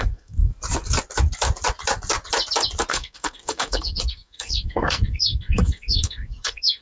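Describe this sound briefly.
A deck of tarot cards shuffled by hand.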